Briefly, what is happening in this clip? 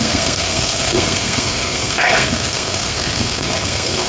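Oil sizzling in a pan with a tempering of mustard seeds, cumin, pepper, green chilli and curry leaves, stirred with a spoon that knocks against the pan a few times.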